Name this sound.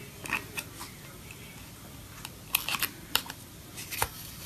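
beading needle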